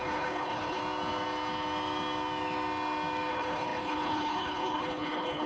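Ice hockey arena goal horn sounding one long, steady chord, the signal that a goal has been scored.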